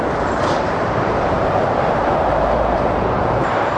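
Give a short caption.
Motorway traffic: articulated lorries and cars passing at speed, a steady wash of tyre noise and engine rumble that swells and fades as each vehicle goes by.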